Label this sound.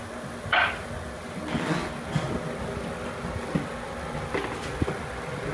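footsteps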